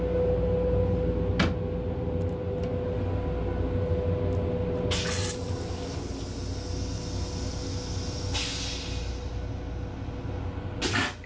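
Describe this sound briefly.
Steady running noise of a Metro-North M7 electric railcar heard from inside its small restroom: a low rumble with a steady hum.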